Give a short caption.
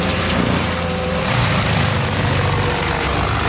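Heavy-equipment engine running steadily under load, a low rumble with a whine that drifts slightly in pitch, typical of a machine at work clearing brush.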